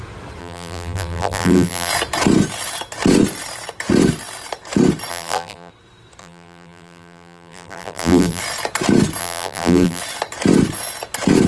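Recoil starter of a 58cc two-stroke chainsaw being pulled in two runs of about five quick pulls, each a short cranking rasp, with a pause between the runs. The engine never catches: the saw has a no-start fault.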